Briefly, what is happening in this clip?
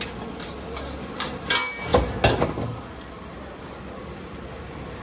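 Steel ladle and spatula scraping and clanking against a large iron wok as rice is stir-fried over a gas flame, with sizzling underneath.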